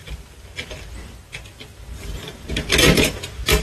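Light plastic clicks and taps as 3D-printed plastic timing gears are dropped onto their shafts in a plastic housing, with a short cluster of sharper clicks about three seconds in. The rest is near silence.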